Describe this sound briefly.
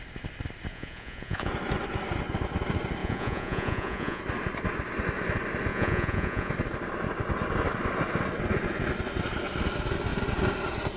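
Jetboil backpacking stove's gas burner being lit.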